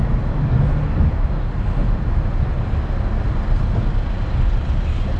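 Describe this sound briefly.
Steady low rumble of a sightseeing road train in motion, heard from aboard: engine and tyre noise on the street.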